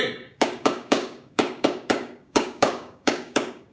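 One person clapping his hands in the set rhythm of a scout clap chant (tepuk): sharp single claps in groups of three, three, two and two.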